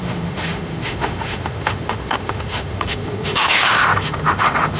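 Nitrile-gloved hands rubbing white lithium grease along a speedometer cable, making light scattered clicks and rubbing noises. A louder scrape about half a second long comes a little past the middle.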